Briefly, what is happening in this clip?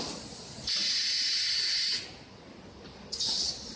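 Compressed air hissing from a pneumatic machine's valves and cylinders as it cycles.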